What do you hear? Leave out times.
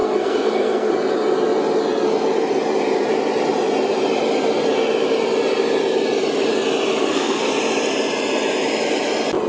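Radio-controlled model trucks' small electric motors whirring steadily, with slowly shifting pitches higher up.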